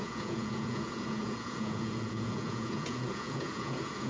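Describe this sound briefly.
Electric countertop blender running steadily with a high motor whine, blending a cantaloupe shake.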